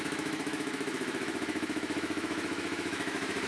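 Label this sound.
motorcycle engine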